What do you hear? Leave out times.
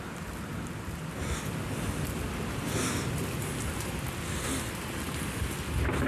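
Rainstorm picked up by a phone's microphone.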